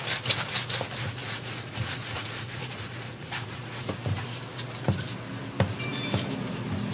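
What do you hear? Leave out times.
A metal spatula clicking, tapping and scraping against a metal tray while dough is filled and shaped by hand, with scattered sharp taps.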